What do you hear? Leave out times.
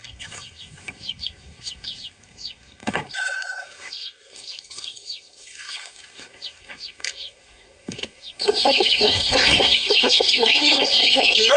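Chicken coop: a crowd of small chicks peeping fast and high.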